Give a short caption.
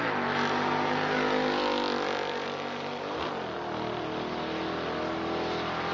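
Two V8 muscle cars at full throttle down a drag strip.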